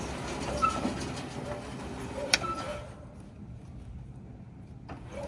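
Low, steady running noise of a remote-control tracked mower's electric drive motors moving the machine, with a few sharp clicks and short chirps. The noise drops away for about two seconds past the middle, then returns.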